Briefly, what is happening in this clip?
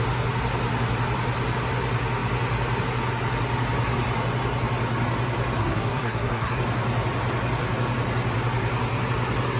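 Steady flight-deck noise of a jet in cruise at high altitude: an even rush of airflow and air-conditioning hiss over a constant low hum.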